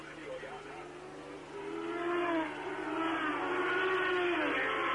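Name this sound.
race car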